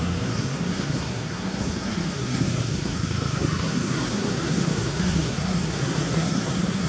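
Steady low rumble of motor-vehicle noise.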